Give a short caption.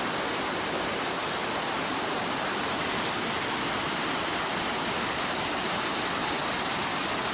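Whitewater cascade on a steep boulder creek: water pouring over and between rocks in a steady, unbroken rush.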